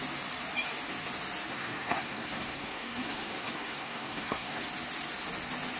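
Spiced onion masala sizzling and bubbling in hot oil in a wok, a steady high hiss with a few faint pops.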